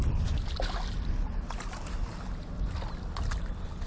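Wind rumbling on the microphone and water sloshing against jetty rocks, with a few scattered light clicks and knocks.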